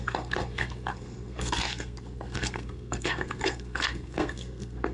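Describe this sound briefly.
Metal fork stirring and beating a thick, lumpy flour, water and egg batter in a mixing bowl: irregular clicks of the fork against the bowl mixed with soft wet squelching of the batter.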